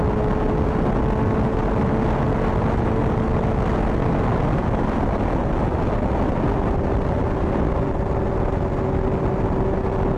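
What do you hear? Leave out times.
Motorcycle engine accelerating on the highway.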